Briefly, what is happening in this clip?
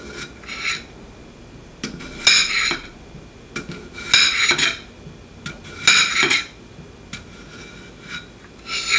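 Ceramic knife slicing raw potatoes on a plate: about ten cuts at uneven intervals, each a short scrape as the blade goes through, four of them ending in a sharp, loud clack of the blade on the plate that rings briefly.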